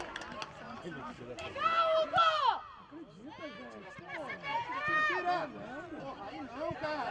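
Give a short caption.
Shouts and calls from coaches and players on a football pitch, coming in bursts throughout.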